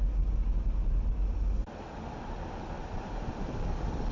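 Jeep driving on a gravel road, with a heavy low rumble of wind and road noise. About two seconds in, the sound drops abruptly to a lighter, even rushing of tyres on gravel.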